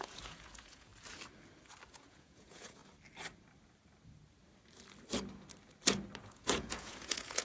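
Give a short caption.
Glossy slime being stretched, folded and pressed by hand, giving off irregular sticky crackles and small popping clicks in clusters.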